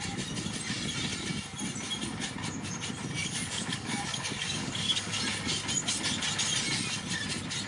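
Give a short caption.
Crawler bulldozer working: its diesel engine running steadily under a dense metallic clatter and squeal of the steel tracks.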